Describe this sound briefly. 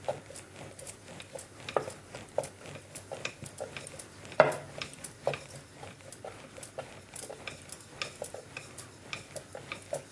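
Wooden rolling pin rolling out flatbread (thepla) dough on a wooden rolling board.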